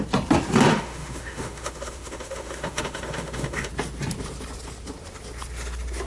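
Quarter-inch nut driver turning sheet-metal screws into a refrigerator's metal rear access panel: a few sharp clicks and knocks in the first second, then faint scratchy ticking as the screws are driven.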